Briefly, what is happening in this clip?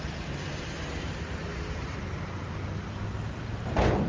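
Heavy truck's diesel engine running steadily at low speed while hauling a train car on its trailer, with short air-brake hisses now and then.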